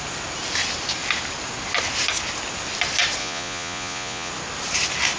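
Light sharp clicks and taps of Nikki carburetor parts being handled and fitted together, a handful of them in the first half and a few fainter ones near the end.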